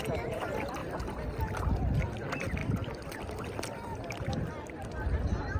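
Indistinct voices of people chattering, with low rumbles of wind or handling on the microphone that swell a few times.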